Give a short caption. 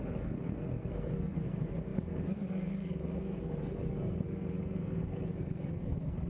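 A motor vehicle engine running under steady load.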